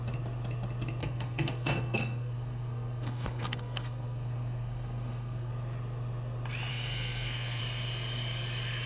Kanton Levine - electrical device3
I used a razor to make interesting sounds by varying the settings
electric-razor, electrical-device, homemade-instrument, razor